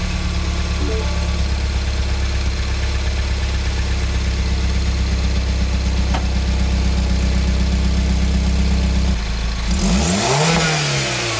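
A Mini Countryman Cooper S's turbocharged 1.6-litre four-cylinder idles through a catless aftermarket downpipe, heard at the exhaust tip just after a warm start. The idle note is steady, then swings up and down in pitch near the end.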